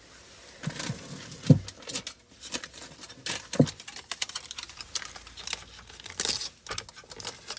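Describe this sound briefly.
Foil-faced duct insulation crinkling and rustling as hands press and tuck it around a zone damper actuator, with irregular small clicks and a few dull knocks.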